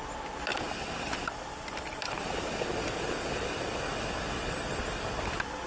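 A handful of sharp clicks from a handheld camera being handled as it zooms out: two close together about a second in, two more within the next second and a half, and one near the end, over a steady low background hiss.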